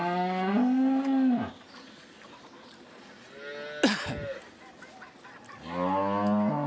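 A cow mooing twice: two long, loud calls, the first rising in pitch at the start and the second about six seconds in. Between them, about four seconds in, comes a brief sharp sound.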